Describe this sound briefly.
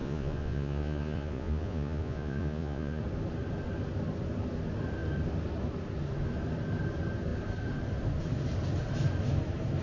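Bakery machinery running: a steady low mechanical hum and rumble.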